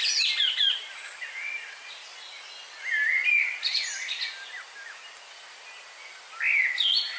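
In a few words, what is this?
bird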